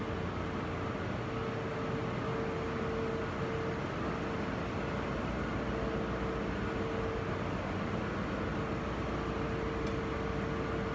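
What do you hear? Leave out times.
Ship's engine-room machinery running: a loud, steady mechanical din with a constant mid-pitched hum through it.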